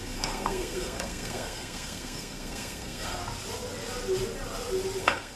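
Instant fried noodles sizzling in a non-stick wok while a spatula stirs and scrapes through them, with one sharper knock near the end.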